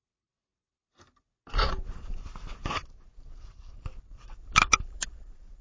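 Rustling and crunching of leaves and twigs from footsteps through brush and handling of the camera, starting suddenly about two seconds in, with a few sharp snaps or clicks toward the end.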